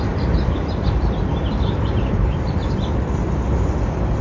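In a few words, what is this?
bird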